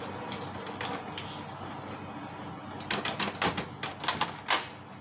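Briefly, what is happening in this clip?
Canon MP287 inkjet printer's mechanism running with a steady hum.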